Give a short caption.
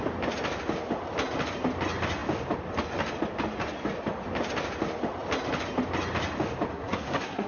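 Railway carriage wheels clacking over rail joints in a steady, rapid rhythm as a train runs along the track, with a few heavier low thuds mixed in.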